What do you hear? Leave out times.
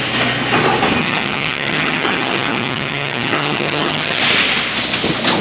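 Kobelco excavator's diesel engine running steadily under hydraulic load while its arm and bucket paddle through the sea, with constant churning and splashing of water as the barge is pushed along.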